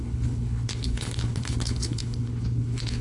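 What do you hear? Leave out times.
A cat purring as a low, steady rumble, under crackling, rustling handling noise close to the microphone.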